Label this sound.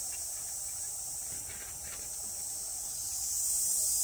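insects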